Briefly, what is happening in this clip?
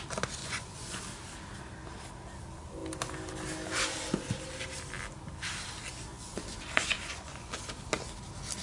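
Paper stickers being peeled off their backing sheets and pressed onto notebook pages.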